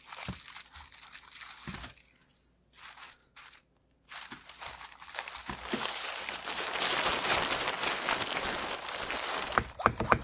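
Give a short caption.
Plastic film and a plastic vacuum bag crinkling and rustling as they are handled and wrapped around a carbon-fibre layup.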